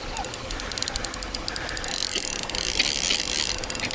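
Shimano Nasci 4000 spinning reel clicking rapidly while a hooked catfish is played, the ticking growing denser about halfway through.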